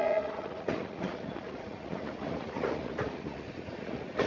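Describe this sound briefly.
Indian Railways passenger train running along the track, wheels clacking over rail joints in an uneven rhythm above a steady rumble.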